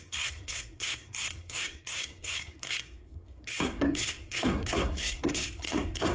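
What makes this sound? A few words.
ratchet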